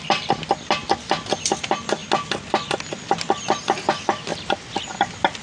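Knife chopping peeled garlic cloves on a wooden cutting board: quick, even knocks of the blade against the wood, about five or six a second.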